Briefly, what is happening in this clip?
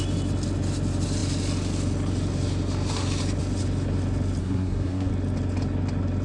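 Steady low hum of a van's idling engine, heard inside the closed cabin, with faint small clicks from eating.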